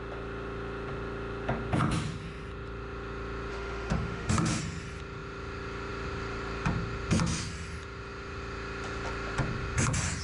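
Pneumatic rivet puller setting aluminium blind rivets, four in all: each a sharp snap followed by a short hiss of air. A steady mechanical hum runs underneath.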